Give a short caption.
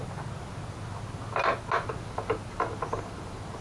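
Irregular light clicks, taps and clinks of metal hand tools and bolts being handled, with a few sharper knocks, over a faint low hum.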